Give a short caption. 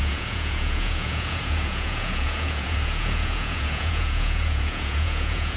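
Brand-new Rotec R2800 seven-cylinder radial aircraft engine running steadily on a test stand during its first warm-up run.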